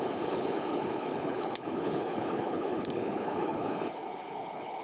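A pot of lake water with madrone bark in it boiling: a steady rushing, bubbling noise with a couple of sharp clicks. The noise drops a little about four seconds in.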